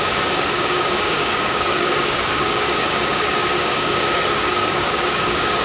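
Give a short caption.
Steady machine noise: an even hiss with two constant hum tones, one mid-pitched and one higher, unchanging throughout.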